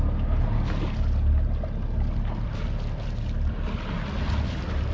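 Sailing yacht motoring under its inboard engine: a steady low engine hum, with wind and water noise rushing over it.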